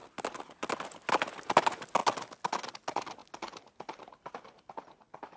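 A rapid run of sharp knocks, loudest about two seconds in and thinning out near the end.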